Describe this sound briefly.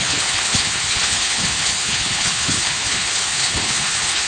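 Waterfall of thin streams and scattered drops falling down a rock cliff onto boulders and a pool: a steady hiss of falling and splashing water, with irregular low thuds throughout.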